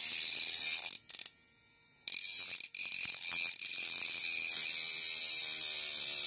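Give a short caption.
Homemade battery-powered mini grinder, a small DC motor with a thin cutting disc, cutting through a steel nail: a high hissing grind over the motor's whine, which dips and rises in pitch as the disc bites.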